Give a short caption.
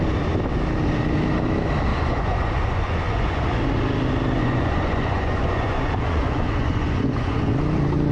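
Motorcycle engine running under way, its pitch rising and falling with the throttle, over a steady rushing noise.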